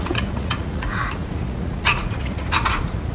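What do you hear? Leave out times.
Scattered light clinks, taps and short scrapes of metal cups and small tins handled on a table.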